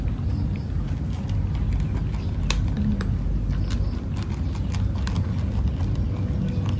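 Cats eating dry kibble from a metal tray: irregular sharp crunches and clicks of the pellets. A steady low rumble underlies it.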